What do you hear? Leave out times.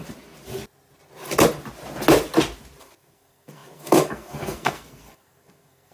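A cardboard box being knocked against a person's head over and over.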